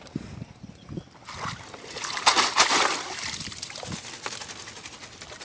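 Water splashing and pouring off a bamboo box fish trap as it is lifted out of shallow water. The splash peaks about two seconds in, then fades to a trickle.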